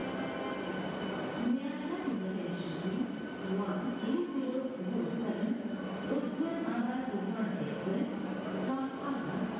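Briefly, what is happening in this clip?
Vande Bharat Express electric multiple-unit train rolling along the platform as it arrives: continuous rolling noise with a steady electric hum, and voices in the background.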